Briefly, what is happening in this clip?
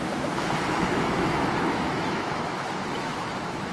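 Small waves breaking on a sandy beach.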